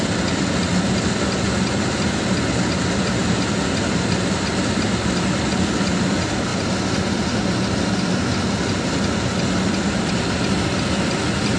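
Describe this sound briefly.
Steady engine and road noise inside the cabin of a moving car.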